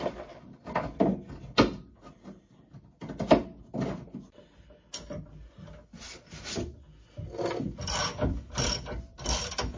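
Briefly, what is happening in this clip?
Hand ratchet wrench clicking in short runs, mixed with knocks and clatter of metal parts being fitted.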